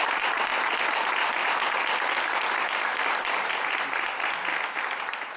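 Audience applauding, a dense spatter of many hands clapping that fades away over the last few seconds.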